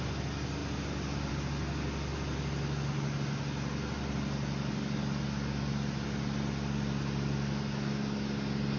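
A train's diesel engine running steadily at a constant pitch, a loud even drone.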